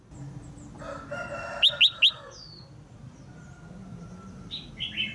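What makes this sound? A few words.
bulbul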